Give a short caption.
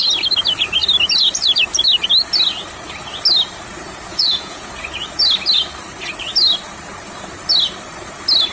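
White-eye (kecial kuning) calling.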